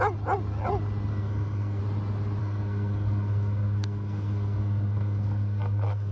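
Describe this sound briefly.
Steady low drone of an airliner cabin in flight.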